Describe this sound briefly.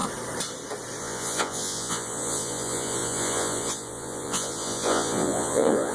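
Sheet-handling conveyor machinery running, with a steady mechanical noise and its drive whining up and down in pitch several times, plus some light ticks.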